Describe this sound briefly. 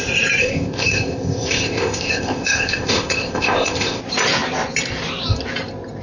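A metal fork scraping and clinking against a ceramic plate, picking up the last bits of salad: a scatter of irregular clicks and scrapes.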